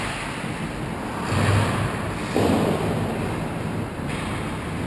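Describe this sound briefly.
Indoor ice hockey rink ambience picked up from behind the goal: a steady rushing hiss of skates and arena noise, broken a few times by short knocks and scrapes of sticks, puck and boards.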